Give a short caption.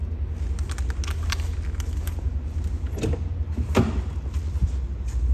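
A steady low rumble.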